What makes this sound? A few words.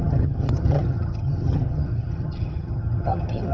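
car interior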